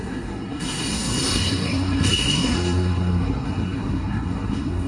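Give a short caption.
Tri-Rail push-pull commuter train pulling into a station and rolling past close by, bilevel cars first and the diesel locomotive last.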